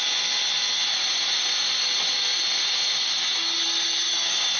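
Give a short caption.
CNC lathe machining a brass part: a steady machining whir and hiss.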